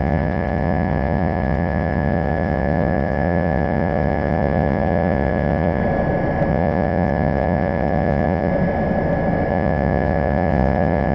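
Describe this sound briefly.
Steady in-flight cabin noise of an MBB Bo 105 helicopter's twin turboshaft engines and rotor: a high whine over a low rumble.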